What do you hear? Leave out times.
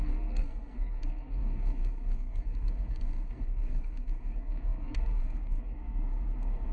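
Wind buffeting the microphone of a handlebar-mounted camera on a moving bicycle, with the tyres running on wet pavement: a steady loud rumble with scattered small clicks.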